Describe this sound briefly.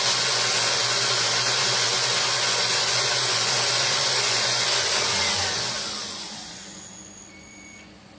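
Hapfo wood lathe spinning its empty balancer faceplate up to about 3900 rpm.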